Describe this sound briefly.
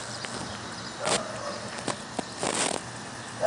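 Close-up handling sounds of a pet turtle held against the phone's microphone: scattered clicks and taps of shell and fingers.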